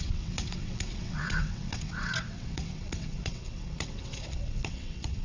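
Large knife scraping and knocking against a tilapia held on a wooden log as the fish is scaled and cleaned, giving sharp irregular taps about two times a second.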